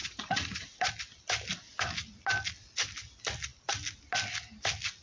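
Stone pestle pounding sliced onions and fried fish in a stone mortar: regular dull knocks, about two a second.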